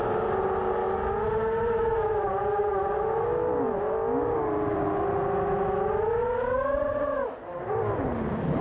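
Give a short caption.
Brushless motors and propellers of a six-inch FPV racing quadcopter heard from its onboard camera, a whine that rises and falls in pitch constantly with the throttle.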